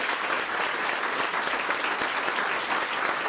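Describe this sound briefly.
Audience applauding steadily, a dense, unbroken clapping.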